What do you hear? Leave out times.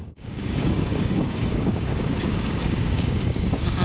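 Wind buffeting the microphone together with road and traffic noise while riding a two-wheeler through city streets, a dense low rumble.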